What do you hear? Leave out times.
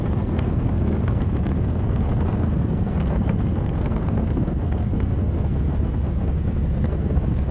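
Cruiser motorcycle engine running steadily at road speed while riding, with wind rushing over the microphone.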